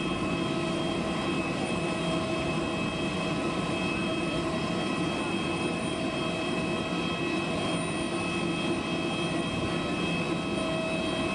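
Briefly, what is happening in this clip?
Steady whine of a parked Airbus A320's auxiliary power unit, a jet-turbine noise with several high steady tones that holds unchanged throughout.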